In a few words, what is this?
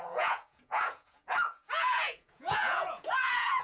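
dog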